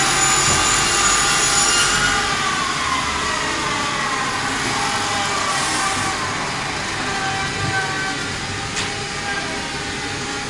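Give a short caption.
Door-sizing machine running, its electric saw motors whining in several steady tones as the saw heads trim a wooden door panel.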